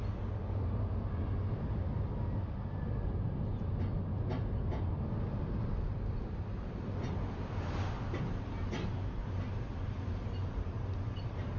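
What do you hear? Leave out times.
Engine and road noise from a moving open-sided tour vehicle, heard from a passenger seat: a steady low rumble with wind across the open sides.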